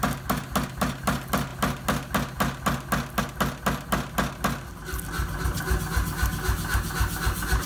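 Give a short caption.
Mechanical power hammer pounding an iPhone on its anvil.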